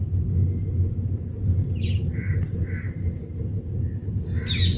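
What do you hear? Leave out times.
Ringneck parakeets chirping.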